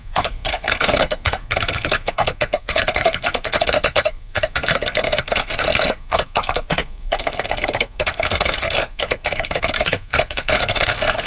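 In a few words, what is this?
keyboard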